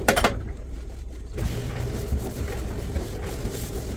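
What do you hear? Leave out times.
Cloth rubbing over a stainless steel sink basin as it is wiped dry, with a few sharp clicks and knocks against the steel, over a steady low hum.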